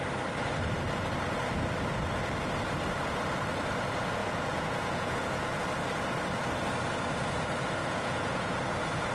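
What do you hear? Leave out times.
Diesel engine of harvest machinery running steadily at a constant speed, with a steady hum of fixed tones.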